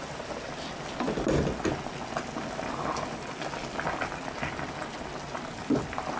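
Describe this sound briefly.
Broth bubbling at a boil in a stainless steel pot, a steady hiss.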